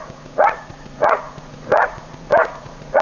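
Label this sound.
dog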